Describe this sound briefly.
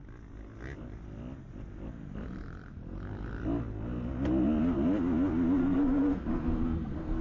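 Motocross bike engine revving hard and changing pitch as the throttle opens and closes, with wind rush on a helmet-mounted microphone.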